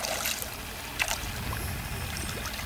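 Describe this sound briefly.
Outdoor wind rumbling on the microphone at the water's edge, swelling and easing, with a few small sharp clicks and faint water sounds.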